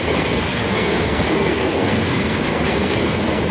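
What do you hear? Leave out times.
Steel-wheeled covered hopper cars of a freight grain train rolling past on the rail, a loud, steady noise of wheels on track.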